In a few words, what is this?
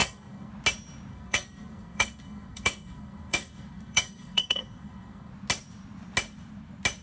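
forging hammer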